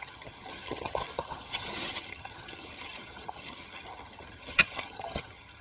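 Footsteps through brush and leaf litter, with rustling and handling noise from a hand-held phone, and one sharp click about five seconds in.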